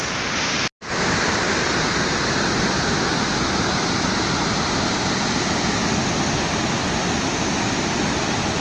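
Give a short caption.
Steady rushing of flood water released through one wide-open spillway gate of a large masonry dam, plunging down the spillway face into the river with heavy spray.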